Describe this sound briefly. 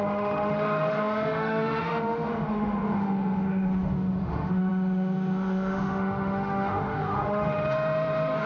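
Lightning 4 class race car's engine heard from inside the cockpit at racing speed.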